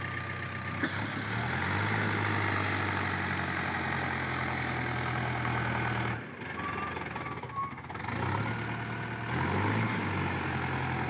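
Mahindra Arjun tractor's diesel engine running steadily under load as it hauls two trailers heavily loaded with sugarcane. The drone dips briefly just past halfway, then picks up again.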